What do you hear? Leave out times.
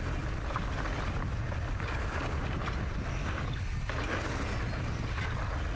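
Enduro motorcycle running as it is ridden along a dirt trail, heavily masked by wind rumbling on the microphone.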